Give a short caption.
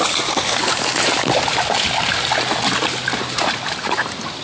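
Two shepherd dogs wading in shallow river water over stones, their legs making small splashes and sloshing with many light ticks and patters.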